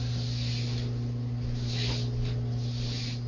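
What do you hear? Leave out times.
Paint being spread on a wall in a series of soft swishing strokes, a few of them with faint clicks, over a steady low electrical hum.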